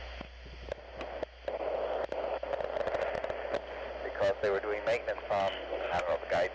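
Old recording of a telephone call starting up: line hiss with clicks, then a man's voice coming through thin and hissy over the phone line from about halfway in.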